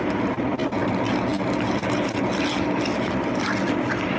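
A steady mechanical hum, with faint rustles and small ticks as wrapped packets are handled in a cardboard box.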